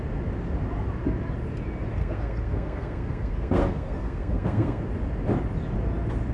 Bus Station, Nova Gorica, Slovenia - Delivery of goods to a bar
The sounds of a delivery of goods for a fast food restourant Mackica.